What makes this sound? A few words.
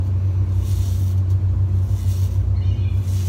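safety razor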